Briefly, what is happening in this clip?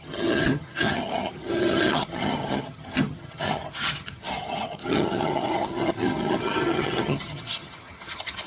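Utility knife blade scraping and cutting through paper gasket material on a wooden board.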